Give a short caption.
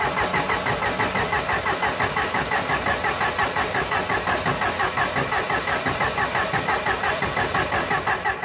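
VW ALH 1.9 TDI four-cylinder turbo diesel cranked over by the starter for a long stretch.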